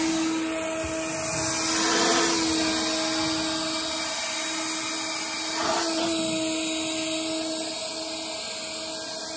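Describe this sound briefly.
Bauer 20V cordless electric leaf blower running steadily while blowing snow: a constant high motor whine over a rush of air.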